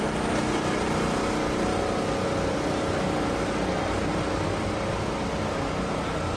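A steady engine drone with a constant hum, slowly growing fainter.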